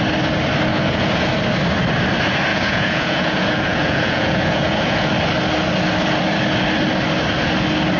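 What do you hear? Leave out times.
Boeing 787-8 Dreamliner's twin GEnx turbofan engines running at low taxi power as the airliner taxis past: a steady jet whine over a constant rush of engine noise, with no spool-up.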